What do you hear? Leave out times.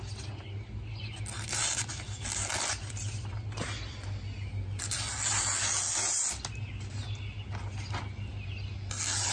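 A folding knife with a freshly touched-up recurve blade slicing through a held-up newspaper page several times, each cut a short papery swish.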